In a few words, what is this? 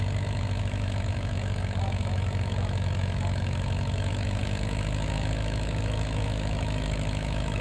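tractor engine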